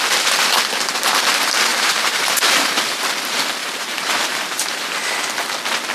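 Heavy rain falling steadily, with a few sharp taps scattered through it.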